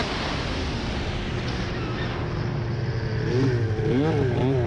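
Arctic Cat CFR 1000R snowmobile's two-stroke twin through a loud aftermarket GGB exhaust can. It comes off a high steady rev right at the start and settles to a lower steady run. From about three seconds in it revs up and down in quick, wavering swings.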